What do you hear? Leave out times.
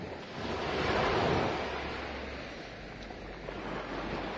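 Small waves breaking and washing up a sandy beach.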